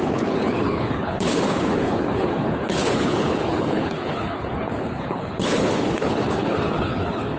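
Aerial fireworks bursting overhead: five loud bangs, spaced about one and a half to three seconds apart, over a steady background of crackling.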